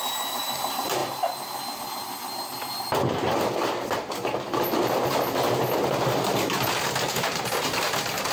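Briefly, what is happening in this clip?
Indesit washing machine spinning with a heavy brick in its drum.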